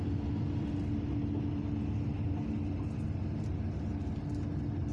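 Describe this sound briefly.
Mercedes-Benz O500 RSD coach's diesel engine and road noise heard from inside the passenger cabin while driving at speed, a steady low drone.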